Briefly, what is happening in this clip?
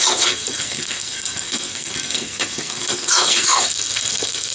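Eggs sizzling in hot oil in a small wok while a metal spatula scrapes, chops and stirs them into a scramble.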